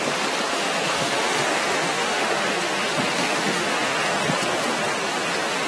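Steady rushing of fast-moving water: a strong current pouring through the channel under a bridge.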